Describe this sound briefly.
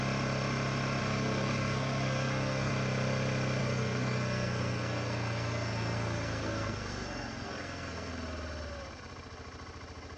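2007 BMW F650 GS single-cylinder engine running at a steady cruise.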